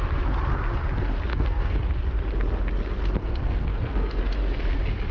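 Wind buffeting the microphone of a camera riding along on a bicycle: a steady low rumble with hiss. The sound briefly cuts out near the end.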